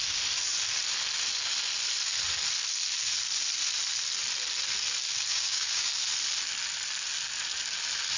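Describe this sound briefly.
Block of beef searing in an oiled cast-iron skillet over campfire embers, sizzling steadily.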